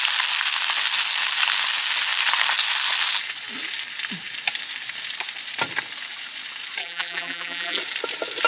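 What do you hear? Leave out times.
Food frying in a pan, a steady sizzling hiss.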